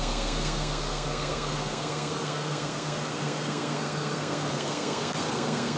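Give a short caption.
Diesel engine of a Grove crane truck running steadily as the crane hoists a heavy load, a constant low hum under a broad mechanical noise.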